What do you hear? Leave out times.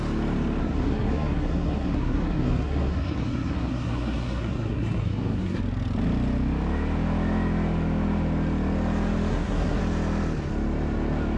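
ATV (quad bike) engine running under way, its note stepping up and down with the throttle.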